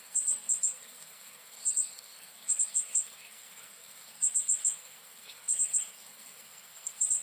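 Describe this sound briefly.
Northern cardinal fledgling calling.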